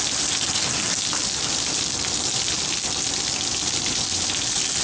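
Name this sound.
garden hose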